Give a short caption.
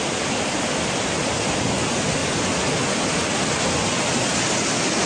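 Ocean surf.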